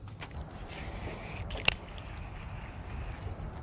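Low, steady background noise with one sharp click about two seconds in.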